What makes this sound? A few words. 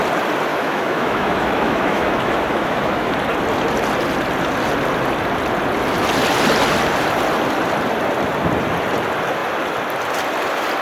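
sea water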